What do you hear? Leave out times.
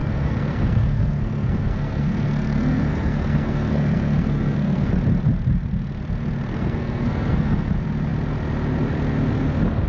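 ATV engine running steadily while the quad is ridden along a sandy dirt trail.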